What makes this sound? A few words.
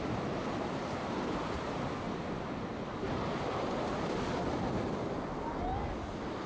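ocean waves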